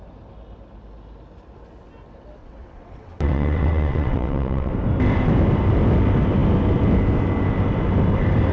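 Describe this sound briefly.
Riding a Hero Hunk 150 cc single-cylinder motorcycle at night: engine and road noise.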